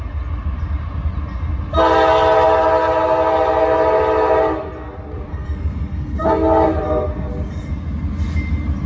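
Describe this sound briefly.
Norfolk Southern diesel freight locomotive's multi-chime air horn sounding for a grade crossing.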